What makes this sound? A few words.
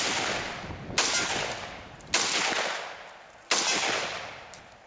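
gunshot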